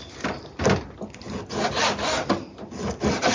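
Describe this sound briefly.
Kitchen knife slicing raw chicken into small pieces on a cutting board: a run of short sawing strokes and taps of the blade on the board.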